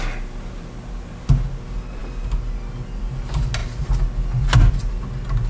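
A circuit board being handled and lowered into a vintage computer's metal card cage: a few short clicks and knocks as it meets the plastic card guides and chassis, the loudest two near the end.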